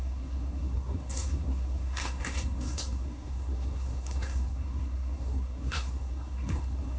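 Metallic vinyl being weeded with a hook tool: scrap pieces are picked and peeled off the carrier sheet, giving about ten short, irregular clicks and rustles. A steady low hum runs underneath.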